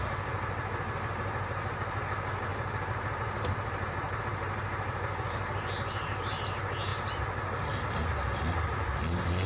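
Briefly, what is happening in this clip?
Engine of a small off-road 4x4 revving hard as it climbs a muddy, rutted slope.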